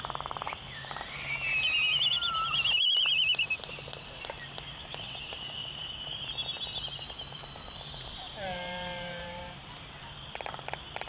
Laysan albatross dancing ... Sand Island ... Midway Atoll ... calls and bill clapperings ... white terns ... black noddy ... canaries ... open Sony ECM 959 one point stereo mic to Sony Minidisk ... warm ... sunny ... blustery morning ...